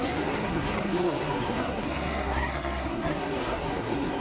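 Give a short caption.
Scania DSC11 11-litre six-cylinder turbo diesel bus engine running under way, heard from inside the bus cabin over road rumble. The deep low rumble drops away and comes back a few times as the bus drives.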